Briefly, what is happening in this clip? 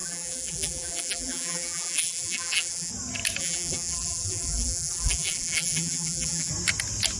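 Light clicks and taps of a die-cast metal toy SUV being handled.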